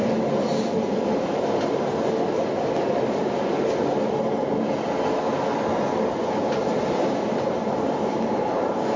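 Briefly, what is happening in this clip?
Appenzeller Bahnen electric train running on its track: a steady rumble of wheels and running gear with a few clicks from the rails.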